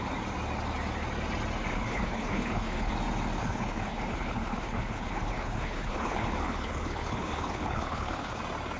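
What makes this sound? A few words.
bus engine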